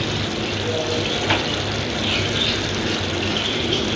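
Goat liver curry simmering in an open frying pan: a soft, steady bubbling and sizzle of the gravy, with a faint tick about one and a half seconds in.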